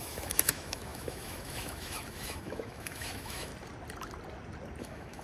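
River water flowing and lapping, with two sharp clicks a little under half a second in and scattered faint ticks after.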